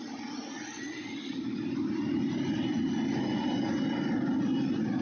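Jet airliner engines at takeoff power on a wet runway. A rising whine comes in about half a second in, the roar swells over the next second or so and then holds steady, with a thin high whine over it.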